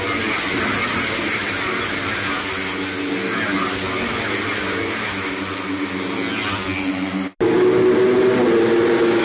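A pack of Cub Prix racing motorcycles revs hard as the bikes accelerate off the start and pass one after another. The sound cuts off abruptly about seven and a half seconds in, then comes back louder as another group of bikes goes by.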